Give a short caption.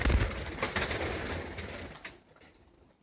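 Racing pigeons cooing in a small loft.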